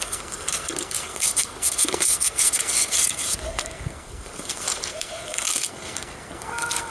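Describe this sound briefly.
A knife scraping and cutting into a roasted, charred cow's hoof on a stone slab, prising the hoof casing off: an irregular run of sharp scrapes and clicks.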